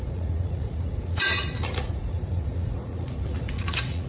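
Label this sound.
metal box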